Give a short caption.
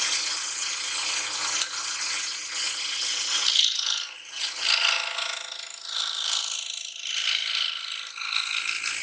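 Homemade metal-framed scroll saw running, its reciprocating blade making a steady rattling buzz as it cuts a piece of printed cardboard.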